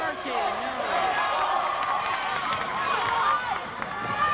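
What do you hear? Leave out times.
Live indoor basketball game: the ball bouncing and players moving on the hardwood court, with spectators' voices and shouts all through.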